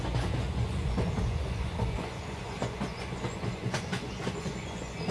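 Toy steam-style train running along a plastic track: a steady running noise with frequent short clicks.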